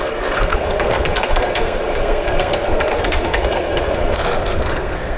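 Vintage PC hard drive seeking, its heads clicking rapidly and irregularly as ScanDisk reads the drive, over a steady hum.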